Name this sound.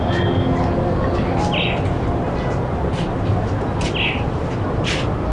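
bird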